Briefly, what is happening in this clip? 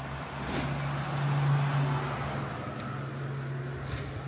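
Road traffic beside the pavement.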